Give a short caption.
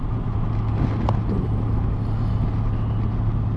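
Honda Gold Wing GL1800's flat-six engine droning at a steady cruise in fifth gear, under wind and road rush.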